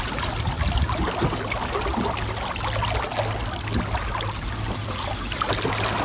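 Water lapping and trickling against the side of a small boat, a steady quiet wash with a low rumble underneath.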